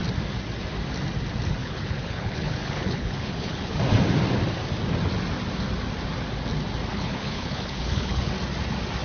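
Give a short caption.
Heavy rain on a moving car, heard from inside the cabin, with steady rain and road noise.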